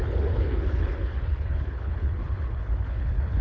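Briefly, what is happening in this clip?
Boeing 737 jet engines at takeoff power: a loud, deep rumble as the airliner rolls and lifts off.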